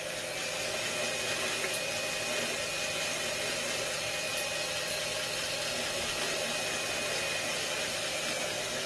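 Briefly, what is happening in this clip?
Electric drill running at a steady speed, spinning a power-tool motor armature while a file edge is held against its badly worn copper commutator to re-true the surface, with a thin high whine that wavers slowly in pitch.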